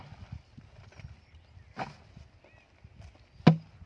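Two sharp knocks from the pots and plastic containers of fermented country-liquor wash being handled and tipped out: a small one about two seconds in and a louder one near the end. A faint bird call is heard under them.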